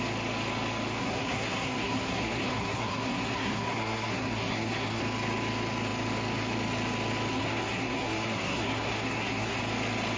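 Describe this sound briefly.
John Deere lawn tractor's small engine running steadily as the tractor drives along, with a thin, steady high whine over the engine hum.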